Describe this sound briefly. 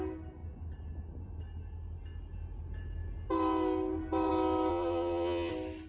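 BNSF 1637, an EMD SD40-2 diesel locomotive, rumbling past close by as its air horn sounds several blasts.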